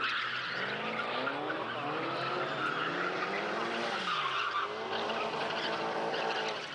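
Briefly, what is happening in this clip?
Drift cars, a BMW E30 and a Nissan, revving hard through a tandem run, the engine pitch rising and falling again and again as the tyres squeal and skid through the slides.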